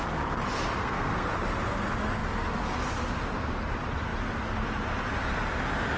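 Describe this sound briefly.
City street traffic: cars passing close by with tyre and engine noise swelling and fading.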